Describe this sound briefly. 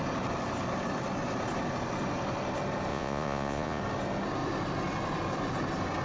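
KamAZ truck's diesel engine running steadily as the truck drives, heard from inside the cab.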